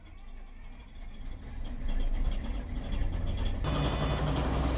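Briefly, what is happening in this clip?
Caterpillar 992 wheel loader's diesel engine starting, heard from inside the cab: a few light clicks.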